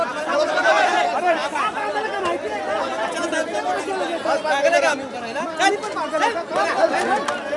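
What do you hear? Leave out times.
A dense crowd of many people talking and calling out over one another, with brief louder surges of voices.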